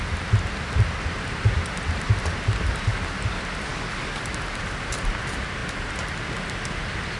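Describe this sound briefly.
Wood campfire burning, a steady hiss with scattered sharp crackles and pops.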